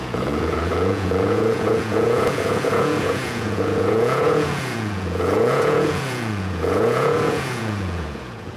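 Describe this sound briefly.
Renault Gordini 1800cc 16-valve racing engine of an Alpine A110 rallycross car, its throttle blipped again and again so the revs rise and fall quickly through its open velocity-stack intakes.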